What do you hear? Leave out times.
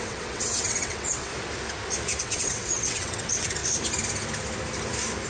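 Hummingbirds at feeders: the buzzing hum of their wings, with many short, high chips and squeaks scattered throughout.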